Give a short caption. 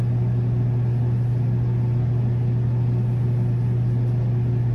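A steady low hum with a light hiss over it, unchanging throughout.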